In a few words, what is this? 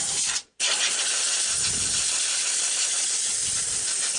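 air blow gun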